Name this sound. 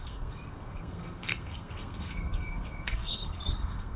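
birds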